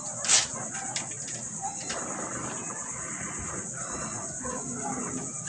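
Steady high-pitched chirring of insects, pulsing evenly a few times a second. Over it come soft clicks and rustles of shrimp being pressed into breadcrumbs in a metal tray, the loudest a brief sharp scrape about half a second in.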